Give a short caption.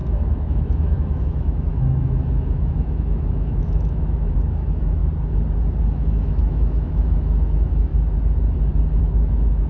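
Steady low rumble of road and engine noise inside a moving car's cabin, with a constant low hum.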